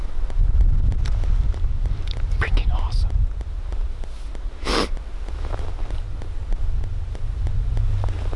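Wind rumbling on the microphone, with faint whispering and a short sharp hiss about halfway through.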